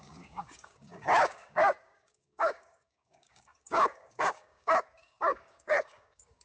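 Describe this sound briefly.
A dog barking in short barks.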